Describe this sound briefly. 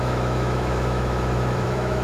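Fishing boat's engine running steadily under way in a heavy sea, its drone over the rush of wind and water.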